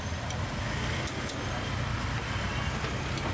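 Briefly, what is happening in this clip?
Steady street traffic: motorbikes and cars passing, with a constant low engine hum.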